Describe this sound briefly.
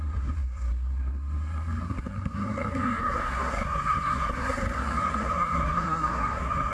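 Racing kart engine heard from the kart's onboard camera, revving up and down through the corners, its pitch climbing and falling several times, over a constant low rumble.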